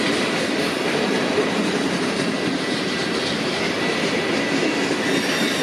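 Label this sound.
freight train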